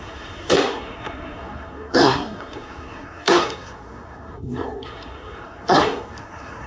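Japanese hewing axe (masakari) chopping into a round pine log, shaving it lengthwise: six sharp strikes about one and a quarter seconds apart, the one near the middle softer.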